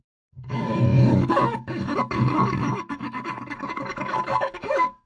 20180426 Sliding on wet glass
friction, glass, onesoundperday2018, slide, sliding, squeak, wet